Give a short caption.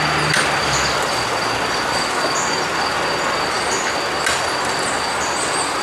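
A singing insect chirping in a fast, even pulse that never lets up, over a faint steady background rush. A few sharp clicks break in now and then.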